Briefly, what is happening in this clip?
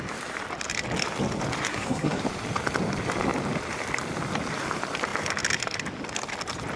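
Mountain bike rolling fast downhill over a loose, stony track: steady wind noise on the microphone, with the tyres running over stones and frequent small rattles and knocks from the bike.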